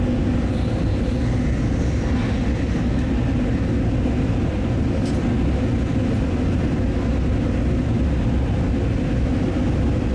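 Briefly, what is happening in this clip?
Stadler GTW 2/6 diesel multiple unit under way, heard from the driver's cab: a steady, loud diesel drone with running noise.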